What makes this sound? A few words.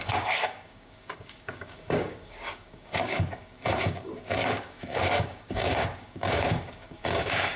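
knife chopping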